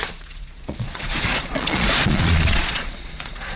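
Crumpled brown packing paper rustling inside a cardboard box as items are pulled out, with a dull, loud knock about two seconds in.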